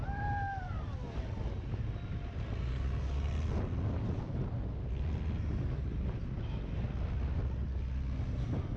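Rock-crawler buggy's engine running under load as it climbs a near-vertical rock ledge, with wind buffeting the microphone. A single sharp knock sounds about three and a half seconds in.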